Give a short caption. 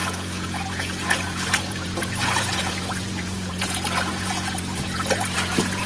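Domestic geese bathing in a small pond: irregular splashing and dribbling water, with a few short goose calls and gosling peeps.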